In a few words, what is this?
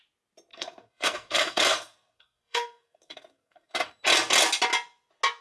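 cordless drill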